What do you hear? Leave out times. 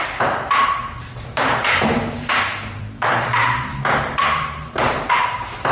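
A table tennis rally.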